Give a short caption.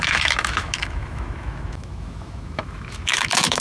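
A car tyre crushing objects one after another on asphalt.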